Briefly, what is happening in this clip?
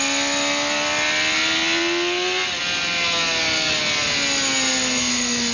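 Motorcycle engine at racing speed, revs climbing hard on the straights and dropping away into corners.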